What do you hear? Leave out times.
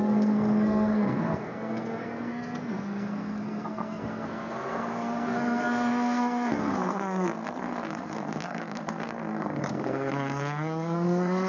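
Ford Fiesta R5 rally car's turbocharged four-cylinder engine at high revs, its pitch climbing and dropping sharply at each gear change.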